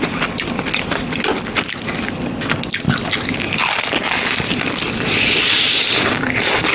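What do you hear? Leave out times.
Close-miked chewing and crunching of fried chicken: a steady run of many short crunches and mouth sounds as the batter and meat are bitten and chewed.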